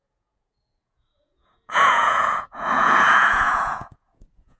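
A woman's two loud, heavy breaths close to the microphone, a short one about one and a half seconds in and a longer one right after, as she breaks down crying mid-speech.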